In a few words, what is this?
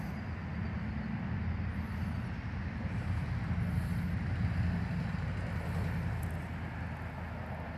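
rumble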